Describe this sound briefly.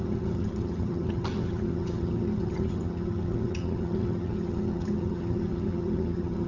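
A steady appliance hum with several fixed tones runs throughout, over faint clicks and smacks of someone eating rice by hand.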